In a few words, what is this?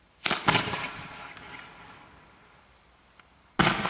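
firework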